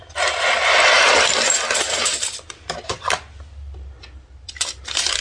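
Small metal charms clinking and jingling as they slide off a card into a clear plastic bag, for about two seconds, followed by a few light clicks.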